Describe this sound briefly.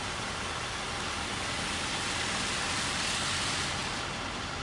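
Cars driving one after another through standing floodwater. Each pass swells and fades as a rush of tyre spray: about five in all.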